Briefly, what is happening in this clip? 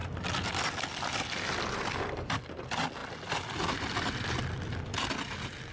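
Plastic ice scraper scraping and chipping a glaze of ice off a car windshield, with repeated cracks and crunches as the partly melted ice breaks loose in sheets.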